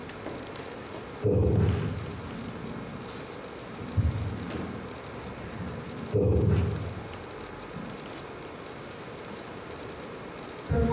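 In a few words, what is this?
thud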